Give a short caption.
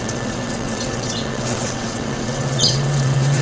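Lovebirds giving a few short, sharp chirps.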